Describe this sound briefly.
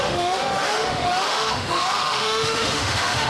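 Car doing a burnout: the engine revs hard, its note rising and falling over and over, while the spinning tyres make a steady rushing screech against the pavement.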